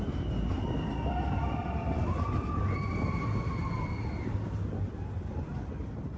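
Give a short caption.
Expedition Everest roller coaster train running along its track.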